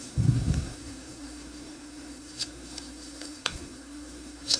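Small clicks and handling knocks from the metal T.Mi.Z.35 mine fuze as it is pressed down by hand to line up its safety pin: a click and a dull thump near the start, then a few faint sharp clicks spaced out, the last near the end. A faint steady hum lies underneath.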